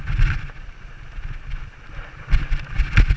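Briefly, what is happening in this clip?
Mountain bike coasting down a dirt and gravel trail.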